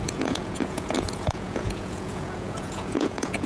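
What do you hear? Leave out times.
Close-miked mouth crunching and chewing of hard, brittle 'Punjab biscuits', heard as runs of sharp, irregular crunches with short pauses between them.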